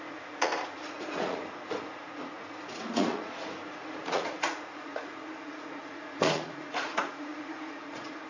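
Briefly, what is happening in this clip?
Curry roux factory machinery running with a steady hum, overlaid by irregular sharp clacks and knocks from the production line.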